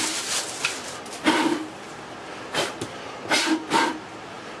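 Plastic packaging rustling and crinkling in several short bursts as a DI resin filter cartridge and its clear plastic housing are unwrapped and handled.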